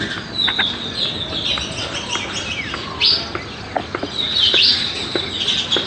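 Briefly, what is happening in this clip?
Red-vented bulbuls chirping at the nest: many short, high calls in quick runs.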